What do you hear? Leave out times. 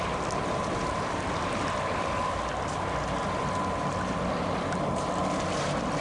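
Wind buffeting the microphone over a steady low rumble, with a thin steady whine.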